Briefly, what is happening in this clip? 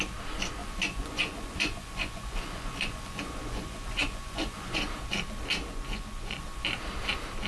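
Plastic cable drag chain on a Yora 3018-Pro CNC router clicking link by link as the carriage is slid along its rails by hand and the chain rolls and unrolls.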